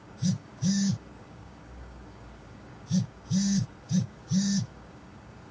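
A mobile phone vibrating, buzzing in a repeated short-long pattern with a rattle on top of each buzz. The buzzes come in two groups, with a gap of about two seconds between them.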